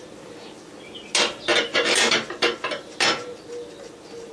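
Metal parts of a 50cc scooter engine clicking and knocking as the cylinder and head are handled by hand: a quick run of about eight sharp clicks and clinks over two seconds, starting about a second in.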